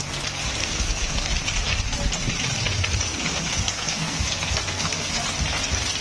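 Pool fountain jets spraying water onto the pool surface, a steady splashing hiss, with a low hum underneath.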